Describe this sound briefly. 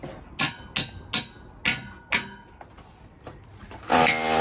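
Hammer striking a steel bricklaying profile and its wall fixing: a string of sharp blows.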